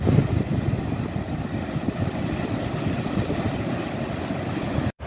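Water pouring through the gates of a river weir and churning into white water below, a steady rushing noise that cuts in just after the start and cuts off just before the end.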